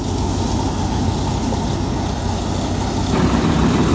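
Diesel tractor engine running steadily with its mounted mustard thresher (hadamba) working. The sound grows louder near the end.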